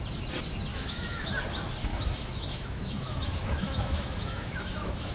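Small birds chirping and twittering over a steady low background rumble, which gets louder a little over one and a half seconds in.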